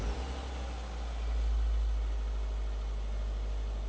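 2009 Subaru Forester's 2.5-litre SOHC EJ flat-four engine, just started, running at idle with a steady low hum. It runs a little faster around two seconds in, then settles.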